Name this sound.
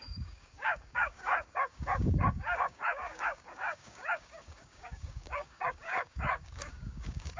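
panting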